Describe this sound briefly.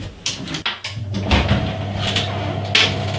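Scattered knocks and clatters.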